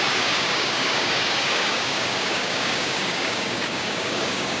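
Tall waterfall in full flood, raging: falling water making a steady, loud, hissing rush.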